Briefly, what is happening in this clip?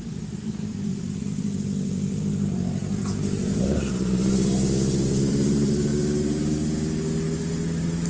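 A motor vehicle engine running with a steady hum.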